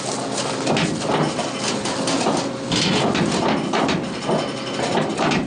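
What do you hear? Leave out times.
Steel cattle-handling gates and panels clanking and knocking.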